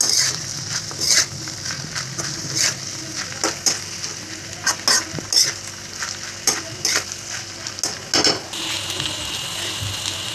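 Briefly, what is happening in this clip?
Cooked rice and vegetables sizzling in a hot metal pan while a metal spatula stirs and tosses them.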